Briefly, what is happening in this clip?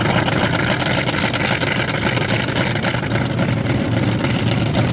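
Hawker Sea Fury's big radial engine running steadily as the fighter taxis along the runway, loud and continuous with no change in pitch.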